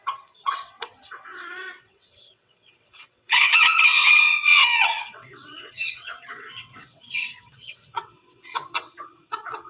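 Millefleur booted bantam rooster crowing once, a loud high call of about a second and a half near the middle. Short soft clucks come before and after it.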